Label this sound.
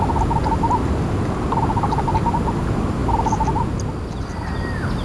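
animal call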